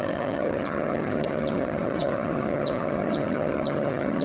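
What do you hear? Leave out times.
An animal calling.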